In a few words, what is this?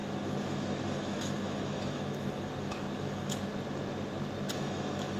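plate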